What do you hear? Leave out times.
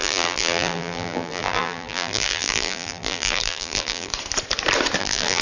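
A paper bag of flour crinkling and rustling as it is handled, in a run of irregular crackly strokes.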